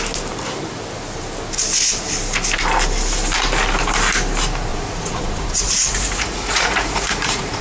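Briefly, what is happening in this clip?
Pages of a comic book being turned by hand one after another: repeated short paper swishes and flaps, with light rustling of the paper in between.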